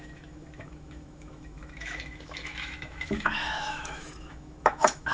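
Someone drinking an iced drink from a glass jar, with soft liquid and swallowing sounds; the glass is set down with a knock about three seconds in, followed by a few sharp clicks near the end.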